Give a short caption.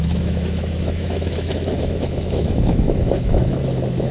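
2019 Mercedes-AMG G63's twin-turbo V8 engine pulling hard up a loose rocky slope, its pitch rising and falling with the throttle, over a heavy crunch and spray of gravel under the tyres.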